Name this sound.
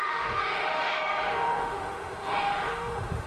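train horn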